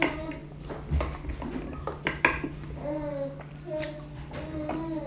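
A plastic juice bottle handled with a few clicks and knocks, then a drink from it. A child's voice talks in the background in the second half, over a steady low hum.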